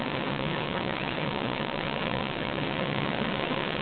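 Steady outdoor background hiss with a faint steady hum, and a few faint, short high chirps from birds a little over a second in.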